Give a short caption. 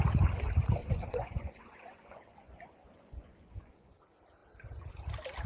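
Small waves washing in over a pebble and rock shore and draining back, swelling and fading in about four surges.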